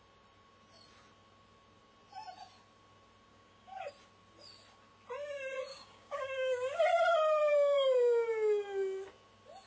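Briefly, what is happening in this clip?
Dog howling while shut in a crate: long howls that slide down in pitch, separated by short whimpers and yips.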